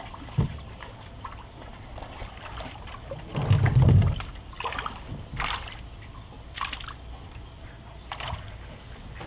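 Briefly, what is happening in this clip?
Water sloshing and splashing against a small boat as a trotline is hauled up by hand from the lake.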